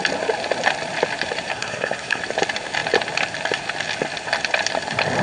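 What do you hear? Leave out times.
Underwater sound through an action camera's waterproof housing: constant irregular crackling and clicking.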